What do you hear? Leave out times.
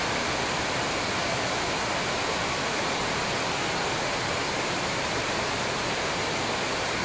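Steady, even rushing hiss at a constant level, with no shuttle hits or voices standing out above it.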